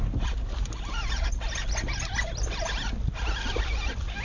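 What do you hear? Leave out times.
A few light clicks.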